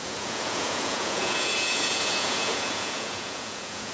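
Waterfall rushing in a steady roar of falling water, swelling a little about two seconds in.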